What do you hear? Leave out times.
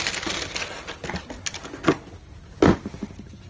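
Tissue paper rustling and crinkling as it is pulled out of a cardboard sneaker box. A few short knocks follow.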